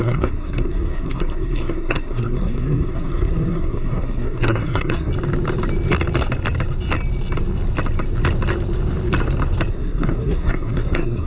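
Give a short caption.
Riding noise from a moving bicycle: a steady loud low rumble with frequent small rattles and clicks throughout.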